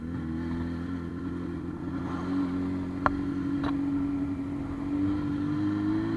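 Motorcycle engine running at a steady pace, its note edging up slightly in the second half, with two short clicks near the middle.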